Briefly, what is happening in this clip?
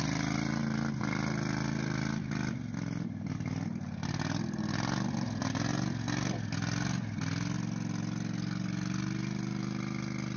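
Engine of a Toro utility vehicle revving hard as it is driven around and slid on snow.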